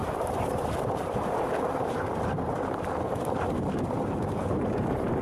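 Steady rolling noise of a husky-drawn rig running over a gravel road, with wind on the microphone.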